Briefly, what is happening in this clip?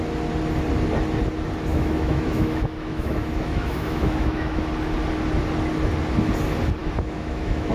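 Shinano Railway 115-series electric train motor car running at steady speed, heard through an open window: a steady hum from the traction motors and gears over the rumble of wheels on rail.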